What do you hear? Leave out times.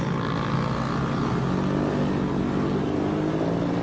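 Modified cars' engines revving and accelerating as the cars drive past one after another, the pitch rising and falling with each car.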